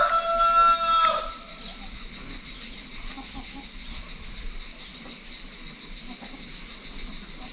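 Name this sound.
rooster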